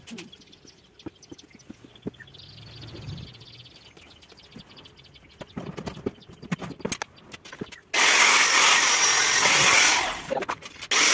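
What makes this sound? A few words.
arc welder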